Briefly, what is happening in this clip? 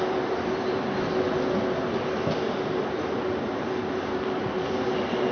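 Ambience of a large indoor ice arena: a steady hum and faint, indistinct voices.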